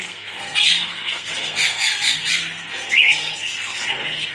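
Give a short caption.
African grey parrot flapping its wings for much of the time.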